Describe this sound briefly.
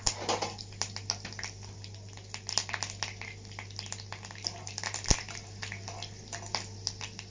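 Curry leaves crackling and spluttering in hot oil for a tempering.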